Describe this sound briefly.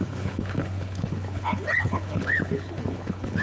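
Footsteps of a group of children walking up muddy ground, with their voices.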